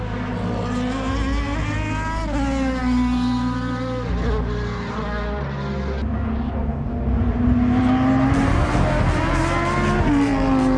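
Race car engine at full throttle on a hillclimb, its pitch climbing and then dropping back at each upshift, several times. It grows louder near the end as the car comes close and passes.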